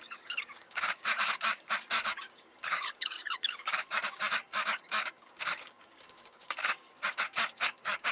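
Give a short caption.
Industrial post-bed sewing machine stitching hair onto a wig cap in short start-stop runs.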